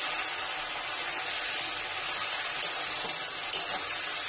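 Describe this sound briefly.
Onion and garlic paste with sliced onion sizzling steadily as it fries in mustard oil in an aluminium kadai, stirred with a metal spatula.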